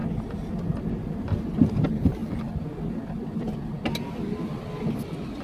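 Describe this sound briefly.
Car engine running at low speed, heard from inside the cabin as a steady hum.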